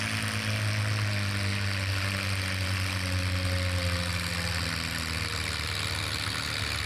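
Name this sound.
tractor engine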